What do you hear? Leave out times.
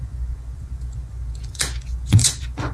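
Paper and stickers being handled on a planner page.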